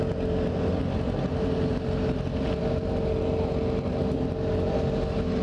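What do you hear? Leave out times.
Yamaha XJ6 inline-four motorcycle engine running steadily under way, with wind noise on the microphone.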